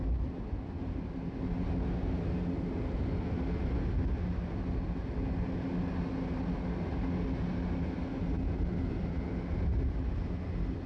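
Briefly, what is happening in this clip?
Airbus A400M Atlas on the ground.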